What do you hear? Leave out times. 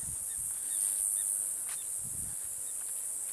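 Outdoor scrubland ambience.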